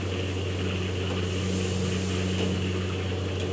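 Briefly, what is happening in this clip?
Stir-frying at a gas wok burner: a steady low hum and hiss from the burner and kitchen, with a metal ladle clinking and scraping in a steel wok several times.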